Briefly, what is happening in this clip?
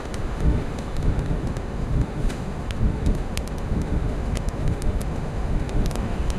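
Wood campfire crackling, with sharp pops at irregular moments over a low, steady rushing noise.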